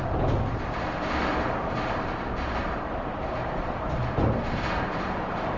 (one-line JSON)
{"title": "Pl. de la Gare, Précy-sur-Oise, France - Pont de Précy 2", "date": "2022-01-07 17:38:00", "description": "Passage of cars on the bridge, recorded from under the bridge with Roland R-07+CS-10EM.", "latitude": "49.20", "longitude": "2.38", "altitude": "26", "timezone": "Europe/Paris"}